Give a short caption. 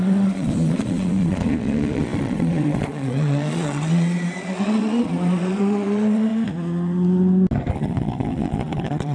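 Rally car engine revving hard, its pitch climbing and dropping over and over as it accelerates, shifts and brakes through a series of bends on a special stage.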